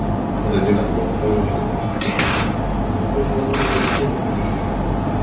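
A camera shutter firing three times, at the start, about two seconds in and about three and a half seconds in, each a short noisy burst of about half a second, over a steady room hum.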